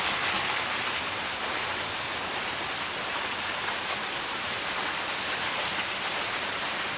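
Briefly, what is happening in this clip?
Steady rushing noise of a Tesla Model Y driving along a wet, muddy dirt road: wind over the microphone mixed with tyre noise.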